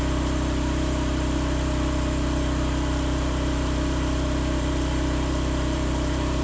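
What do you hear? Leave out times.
Wolfe Ridge Pro 28C log splitter's gas engine running steadily at constant speed, loud and unchanging.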